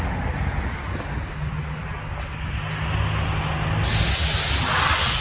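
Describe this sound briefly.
Road traffic passing.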